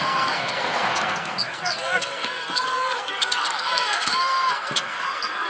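A basketball bounced on a hardwood court, with sneakers squeaking sharply over the floor and the chatter of a crowd in a large arena.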